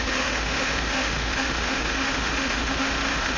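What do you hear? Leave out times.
Twin 100cc two-stroke engines of an enduro laydown race kart running at high speed down a straight, heard from an onboard camera with heavy wind rush over the microphone. The sound holds steady, with no shifts or lifts.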